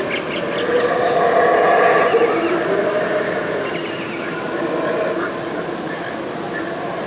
Peten, Guatemala - Howler monkeys in El Mirador